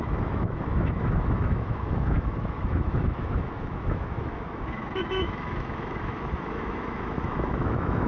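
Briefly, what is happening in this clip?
Hero Xpulse 200 motorcycle on the move, its engine and wind noise on the microphone rumbling steadily.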